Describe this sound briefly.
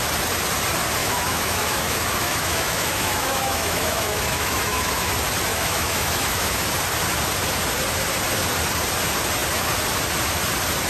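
Tall indoor waterfall: a sheet of water falling from a great height in a steady, even rush. Faint voices are heard under it.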